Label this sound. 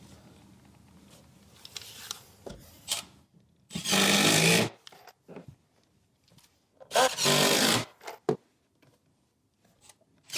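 cordless drill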